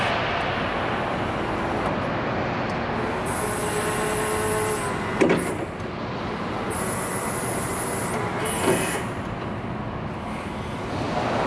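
Raymond 7500 stand-up electric reach truck running: a steady hum of its motors and hydraulics while the pantograph reach extends and retracts the forks. A high whine rises twice, and there are two sharp clunks about five and eight and a half seconds in.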